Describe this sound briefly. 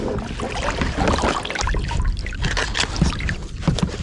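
Irregular knocks, scrapes and rustles of gear being handled on a kayak: a plastic crate and a plastic pipe being worked by hand, with small water sounds.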